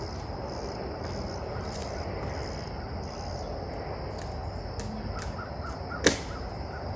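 Steady high insect drone, with a bird calling five short notes about three quarters of the way in and a single sharp snap just after.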